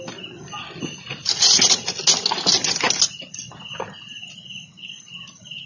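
Dry leaf litter and nylon netting rustling and crackling as they are handled and pulled, loudest in a burst of sharp crackles from about one and a half to three seconds in. After that, a high chirp repeats steadily two or three times a second over faint rustling.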